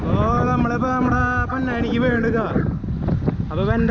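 Wind buffeting the microphone of a camera on a moving bicycle, with road rumble underneath. Over it, from just after the start to about three seconds in, a person's voice talks, the words unclear, and the voice starts again near the end.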